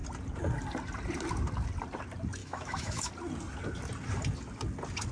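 Seawater sloshing and splashing as a plastic bucket is dipped over the side of a boat and hauled up full, with water trickling off it.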